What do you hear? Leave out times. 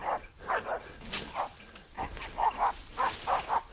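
Hunting dog barking over and over, baying at a wild boar holding up in dense cover.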